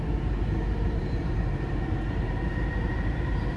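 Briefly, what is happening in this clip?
Dubai Metro train running at speed, heard from inside the car: a steady rumble of the wheels on the rails, with a faint high whine over it.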